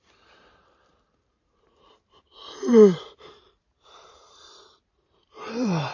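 A man yawning twice, about two and a half seconds in and again near the end. Each yawn ends in a loud voiced exhale that falls in pitch, and a breath is drawn in between the two.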